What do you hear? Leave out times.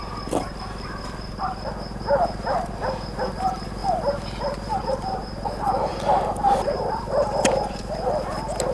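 Crickets trilling in the grass as one steady high-pitched tone, with a few sharp clicks.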